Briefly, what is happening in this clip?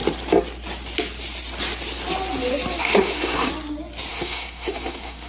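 Plastic packaging crinkling and rustling as a stainless steel pan and its glass lid are unwrapped, with scattered sharp clicks and light knocks from handling the pieces.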